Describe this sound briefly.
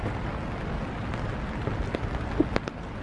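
Steady rain hissing, with irregular sharp ticks scattered through it.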